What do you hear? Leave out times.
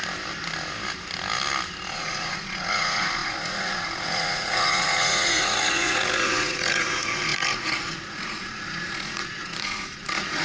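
Quad bike (ATV) engine running at speed over a rough dirt track, heard from a camera mounted on the machine, with wind noise and many sharp clicks and knocks from the bumpy ground.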